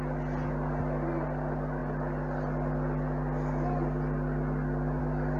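Steady low mechanical hum with several constant tones and a soft even hiss, the room's background drone.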